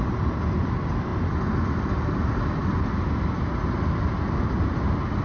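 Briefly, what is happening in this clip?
Steady road noise of a car driving at speed, heard from inside the cabin: a low rumble of tyres and engine with a hiss of passing air, even throughout.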